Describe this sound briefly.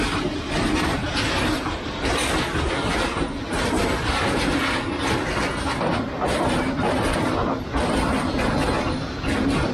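Freight train of wagons carrying lorry trailers passing close by: a loud, continuous rush with a rapid clickety-clack of wheels over the rail joints.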